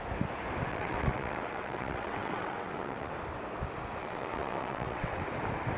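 Small surf washing onto a sandy beach, a steady hiss of breaking waves, with wind buffeting the microphone in low gusts, strongest about half a second and a second in.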